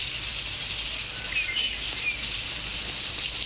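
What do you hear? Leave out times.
Woodland birdsong: many small birds chirping and twittering over a steady hiss.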